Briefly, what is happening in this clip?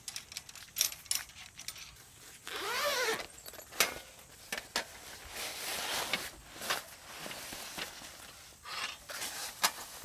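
Camping gear being handled by hand: metal S-hooks clinking on a hanger bar and folding metal frame parts clicking and knocking.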